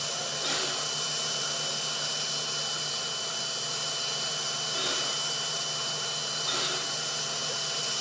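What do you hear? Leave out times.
Steam hissing steadily from standing steam locomotive NM25.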